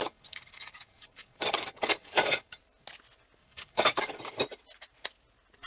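Metal enclosure-frame tubes clinking and scraping against one another as they are picked up and laid down by gloved hands, in several short clusters of clinks.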